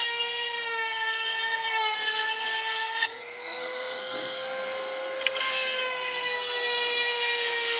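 Electric chainsaw-chain grinder running with a steady motor whine while its wheel grinds the chain's cutting teeth. About three seconds in the grinding noise drops away and the whine rises slightly, and near six seconds the grinding picks up again.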